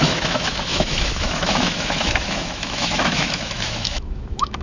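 A plastic bag of ice cubes being crammed into a boat's cooler compartment, the ice and bag crunching and crackling densely. The crackling cuts off abruptly about four seconds in.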